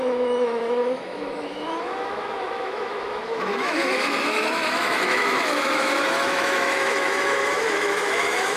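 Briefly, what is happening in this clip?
Electric motors and geartrains of 1/10-scale RC crawler trucks whining as they crawl.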